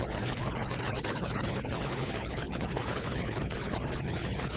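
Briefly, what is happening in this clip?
Harley-Davidson Road King's V-twin engine running steadily at cruising speed, a constant low rumble under heavy wind noise on the bike-mounted microphone.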